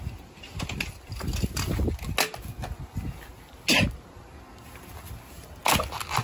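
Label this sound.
knocks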